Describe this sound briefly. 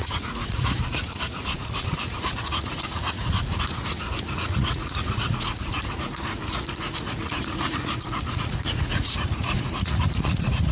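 Dog panting as it walks, with many quick, light clicking steps on the road.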